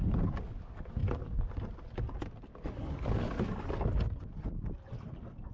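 Wind buffeting the microphone, with irregular knocks, clicks and scrapes as a live mud crab moves in a plastic tub and is lifted out by hand.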